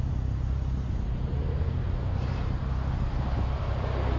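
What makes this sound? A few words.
car engine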